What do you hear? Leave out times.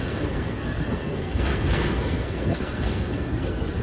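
Intermodal freight train's spine cars rolling past close by: a steady heavy rumble of wheels on rail with occasional sharp clacks.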